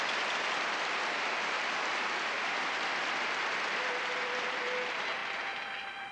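A theatre audience applauding, fading away near the end as the orchestra's violins come back in.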